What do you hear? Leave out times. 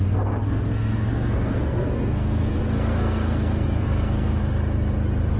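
ATV engine running steadily while riding, its note shifting up and down a few times with the throttle.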